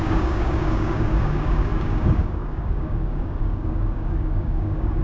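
Wind buffeting the camera's microphone on a ship's open deck at sea, a steady low rumble with a faint hum under it; the higher hiss falls away about two and a half seconds in.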